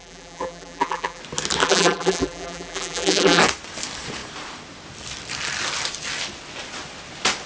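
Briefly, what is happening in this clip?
Protective plastic film being peeled off the glass lid of a small wooden box and crinkled.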